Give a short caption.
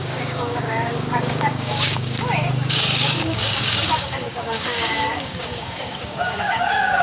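Market-stall ambience.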